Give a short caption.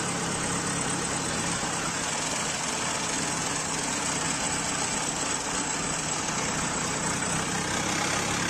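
Tractor diesel engine running steadily under way, heard from the driver's seat.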